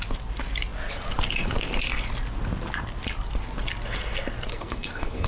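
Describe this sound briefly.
Close-miked crackling of eggshell being peeled and picked off a boiled egg by hand, mixed with mouth sounds of chewing the egg, as a steady run of small clicks.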